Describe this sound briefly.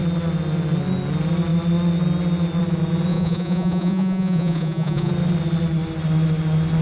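3DR X8 octocopter's eight motors and propellers humming steadily, recorded up close from the aircraft's own camera.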